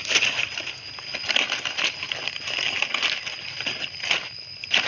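Dry leaf litter and twigs crackling and rustling in irregular snaps as a hand reaches in to pick wild mushrooms.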